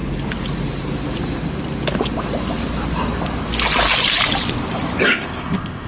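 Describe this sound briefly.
A dog moving about in water, with irregular splashing and sloshing.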